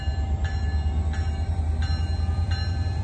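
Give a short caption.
MBTA commuter rail diesel locomotive approaching slowly, its engine a steady low drone that grows louder as it nears.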